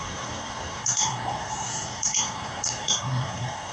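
Computer mouse button clicks: a few sharp clicks, some in quick pairs, starting about a second in, as points are picked one by one on screen.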